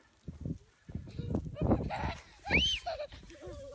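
A sled sliding down a packed-snow slope toward the camera, with a rider's high squeal that rises and falls about three seconds in.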